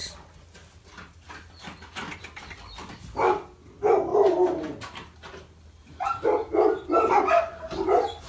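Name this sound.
puppy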